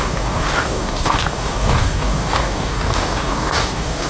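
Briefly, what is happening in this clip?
Footsteps of one person walking at a steady pace on a dirt forest path, each step a short crunch, over a low rumble.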